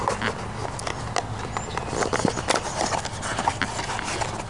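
A cardboard oil filter box being opened by hand: a handful of short sharp clicks and light crinkles as the flaps are pulled open, the loudest about three seconds in.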